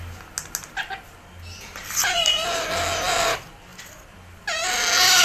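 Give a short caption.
Young green parakeet chick making three long, whining begging calls while it is spoon-fed, the food-begging voice of a hungry hand-fed chick.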